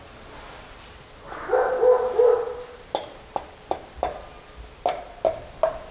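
A brief whining tone about two seconds in, then eight light, evenly spaced taps, two or three a second, some with a short ring after them. This is the butt of a hammer handle tapping an oversize piston down through a ring compressor into a bore of a Classic Mini A-series engine block.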